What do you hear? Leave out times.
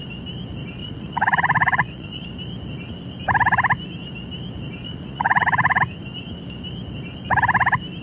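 Gray treefrog calls.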